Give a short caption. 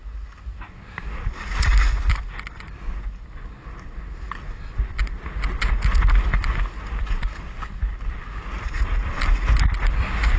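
Skis hissing and scraping through snow in a series of turns, the swooshes coming in waves with quieter gliding between, over a low rumble of wind buffeting the camera microphone.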